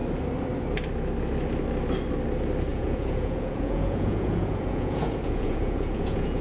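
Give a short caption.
Autosan Sancity 12LF city bus riding, heard from inside the cabin: its engine and drivetrain drone steadily.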